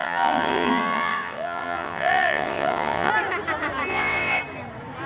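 Many young voices shouting and calling out over one another, high-pitched and excited, with a short high steady tone about four seconds in. The sound drops out briefly right at the start.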